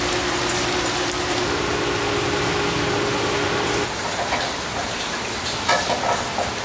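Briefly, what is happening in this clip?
Steady rain falling, with scattered drips splattering on a hard surface.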